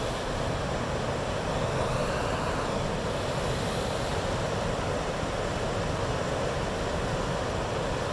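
Swollen, flooding creek: fast brown water rushing steadily and churning around trees in the channel, a continuous even rush with no breaks.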